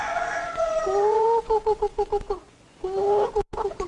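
Chickens calling. A long drawn-out call is followed, about one and a half seconds in, by a quick run of short clucks, and another call comes near the end.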